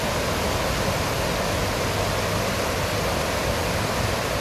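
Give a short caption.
Stream water rushing and splashing over a low stepping-stone crossing, a steady loud rush with no let-up.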